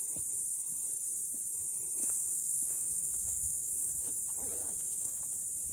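Steady high-pitched drone of an insect chorus, with scattered light clicks and a few soft thumps.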